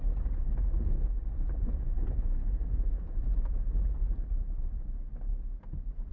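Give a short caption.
Chevy Silverado 4x4 pickup driving slowly over a rough, rocky dirt road, heard from inside the cab: a steady low rumble of engine and tyres on gravel, with scattered knocks and rattles from the bumps.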